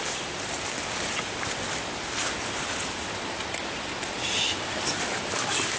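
Footsteps through grass and leaf litter, with scattered faint rustles and small clicks over a quiet outdoor background.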